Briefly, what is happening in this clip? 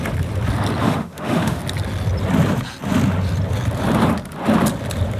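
Skateboard wheels rolling back and forth on a wooden mini ramp.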